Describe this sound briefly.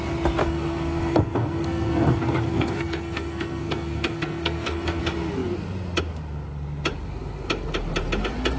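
Mack rear-loader garbage truck running at a steady raised idle with a steady whine, while trash bags and a cart load thud into the rear hopper a few times.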